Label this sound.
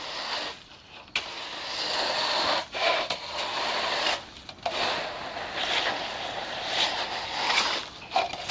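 scraping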